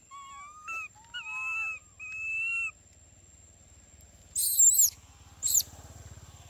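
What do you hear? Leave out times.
Infant long-tailed macaque calling.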